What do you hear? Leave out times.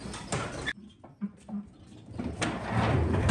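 Manual pallet jack being handled and rolled with freight: a few sharp clanks and knocks.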